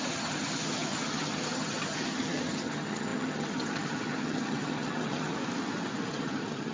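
Eyewitness phone recording at a large building fire: a steady rushing noise from the blaze, with onlookers' voices underneath.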